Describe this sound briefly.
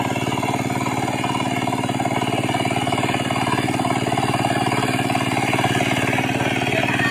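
DF 20 hp two-wheel walking tractor's single-cylinder diesel engine running steadily under load while it works a flooded paddy, growing louder as it comes closer.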